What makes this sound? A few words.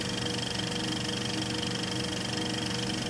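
film projector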